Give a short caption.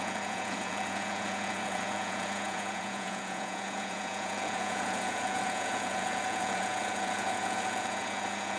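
Milling machine spindle motor switching on abruptly and running steadily with a low hum, while a 12 mm roughing end mill held in a drill chuck cuts a recess into a metal disc, throwing chips.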